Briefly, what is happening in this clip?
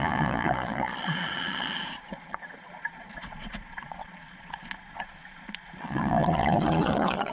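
A scuba diver breathing through a regulator underwater.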